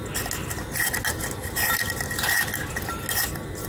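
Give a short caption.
LED bulb being screwed into a light socket inside a light globe: faint, irregular clicks and scrapes as the bulb base turns in the socket and the bulb knocks against the globe.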